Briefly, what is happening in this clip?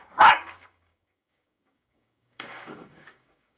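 Three-month-old springer spaniel puppy play-barking: about a dozen short, loud barks in clusters with quiet pauses between.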